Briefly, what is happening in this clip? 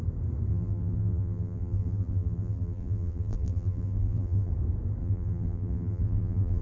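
Road noise inside a moving car's cabin: a steady low rumble of engine and tyres.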